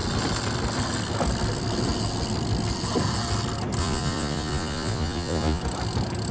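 Outboard engine of a small single-engine boat idling steadily under wind and sea noise.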